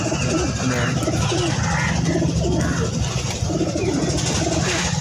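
A flock of desi high-flying pigeons cooing, with many short, low calls repeating and overlapping from several birds at once.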